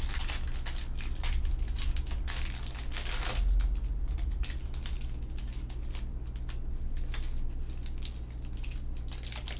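Foil wrappers of trading-card packs crinkling and tearing as they are ripped open and handled, in a dense crackle of short rustles over a steady low hum.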